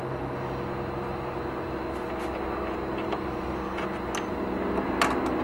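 Steady low hum of workshop room tone, with a few faint clicks as small parts are handled on a PVC horn body held in a vise. There is a sharper click near the end.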